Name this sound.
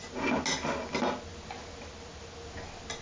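spoon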